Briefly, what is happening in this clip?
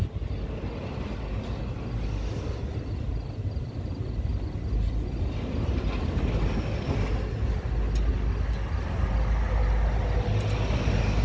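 Double-stack container freight train rolling steadily past: a continuous low rumble of steel wheels on rail from the well cars.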